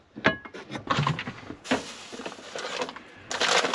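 A metal frying pan clatters as it is set down on a table, followed by small clinks and then rustling and shuffling as food is taken out of a cooler.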